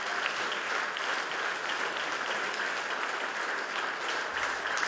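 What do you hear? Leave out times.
Audience applauding steadily.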